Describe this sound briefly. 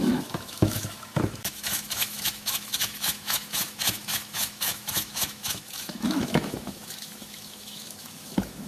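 Cleaning fluid pouring from a parts-washer nozzle over a magnesium Porsche 915 transmission case while a brush scrubs it in bursts of quick strokes.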